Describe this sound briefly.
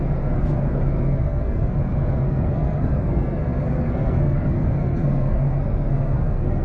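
Steady in-flight cabin noise of a Boeing 737-800 at high speed, heard from a forward window seat: the rush of air over the fuselage and the running of its CFM56-7B turbofan engines, with a steady low hum underneath.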